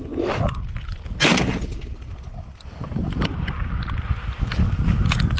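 A single gunshot about a second in, fired at a flushed rabbit through thick brush: a blind shot into the trees.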